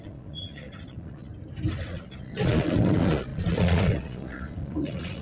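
Interior of a moving city bus: a steady low hum from the engine and road, with two loud noisy bursts about three and four seconds in.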